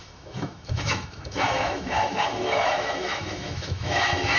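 Infill smoothing plane taking a shaving along the edge of a board: a long, even rasping hiss of the iron cutting wood, after a short knock about half a second in. The cut is a thicker one, taken with the plane's adjustment just tightened.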